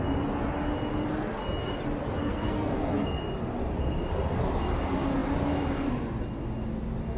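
City street traffic noise: the rumble of vehicles on the road, swelling from about three and a half to five and a half seconds in as one passes, with a short high-pitched beep repeating over and over.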